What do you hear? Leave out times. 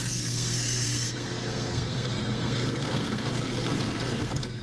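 Electric woodworking machine running steadily with a constant motor hum, with changing hissy cutting noise as the tool works the wood.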